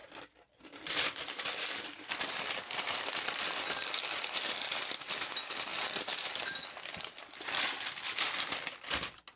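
Clear plastic inner bag of crunchy muesli crinkling and rustling as it is handled, for about eight seconds.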